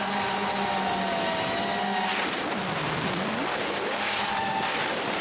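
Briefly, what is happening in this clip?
Wind rushing over the microphone of an FPV model plane's onboard camera in flight, with the motor and propeller's whine coming and going under it as the throttle changes, its pitch wavering and sliding down and back up.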